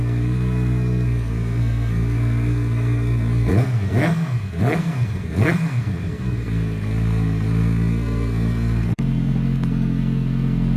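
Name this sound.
motorcycle engine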